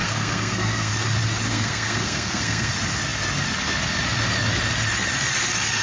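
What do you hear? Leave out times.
LEGO 2-8-0 steam locomotive model running on plastic LEGO track: a steady electric-motor whir with the wheels rolling on the track.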